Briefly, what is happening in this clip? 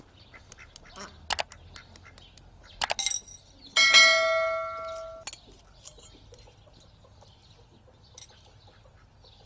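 Farmyard fowl calling.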